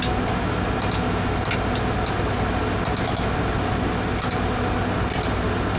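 Computer keyboard keystrokes, faint and scattered: about fifteen short clicks at irregular spacing, several in quick pairs.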